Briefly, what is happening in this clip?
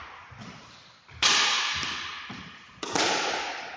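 Squash ball being struck by rackets and smacking off the court walls during a rally.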